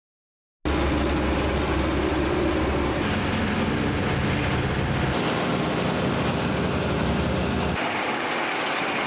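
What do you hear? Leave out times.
Heavy road-paving machinery at work: the engines of an asphalt paver and roller running steadily, with scraping and clanking from the laying of fresh asphalt.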